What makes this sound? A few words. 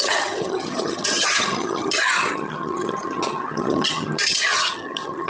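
cooking pot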